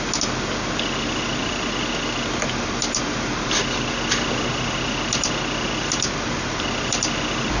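Computer mouse button double-clicked five times, sharp paired clicks a second or two apart. A faint high steady tone comes and goes behind them.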